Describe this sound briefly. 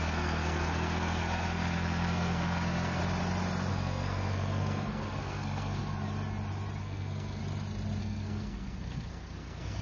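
Sonalika tractor's diesel engine idling steadily.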